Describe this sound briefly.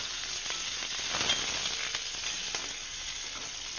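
Sliced onions sizzling in hot oil in a wok, a steady frying hiss that starts suddenly, with faint clicks of a spatula stirring them.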